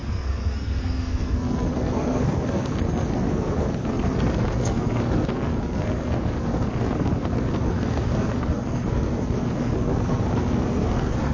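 Wind buffeting the microphone on the back of a moving kit car, over steady engine and road noise.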